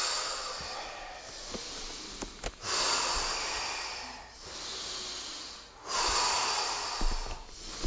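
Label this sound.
breathing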